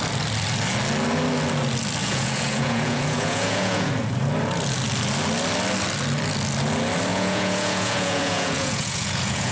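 Demolition derby cars' engines revving hard, the pitch rising and falling in repeated surges about every second or two.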